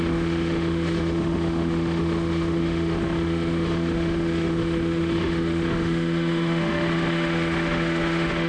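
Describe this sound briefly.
Outboard motor driving an inflatable boat at steady cruising speed.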